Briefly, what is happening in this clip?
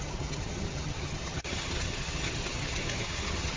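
Rice with soy sauce sizzling and frying in a pan, stirred with a spoon.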